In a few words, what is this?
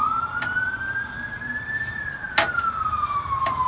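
siren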